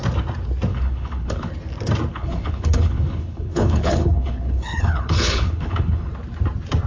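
Light clicks and rustles of handling, with one short kitten mew that falls in pitch about five seconds in.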